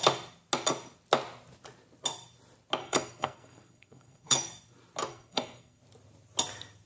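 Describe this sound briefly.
Steel wrench clinking against an exercise-bike pedal and crank arm as the pedal is turned to thread it on.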